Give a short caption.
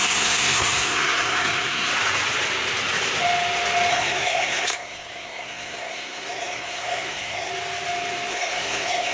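N-gauge model train (TOMIX 103 series) running along the track, a steady rushing hiss of wheels and motor that fades as it moves away.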